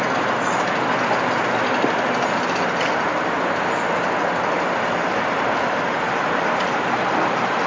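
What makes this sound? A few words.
city traffic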